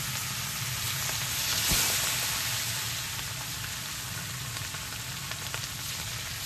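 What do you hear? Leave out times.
Small mackerel frying in hot oil in a pan.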